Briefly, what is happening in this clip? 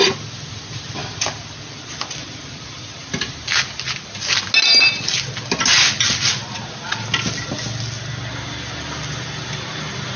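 Metal clanking and knocking of a pry bar and hand tools against a truck transmission housing as the case is worked loose and lifted off the gear stack.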